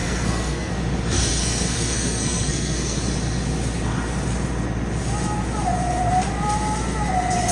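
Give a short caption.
Yokohama Municipal Subway 4000 series train running, heard inside the car: a steady low rumble.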